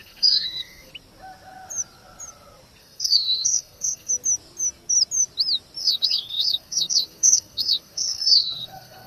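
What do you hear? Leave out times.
Red avadavat (strawberry finch) singing: rapid phrases of thin, high chirps and short slurred whistles, some falling and some rising.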